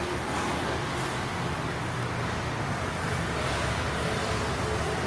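City road traffic: scooters and cars passing close by, a steady rumble of engines and tyres.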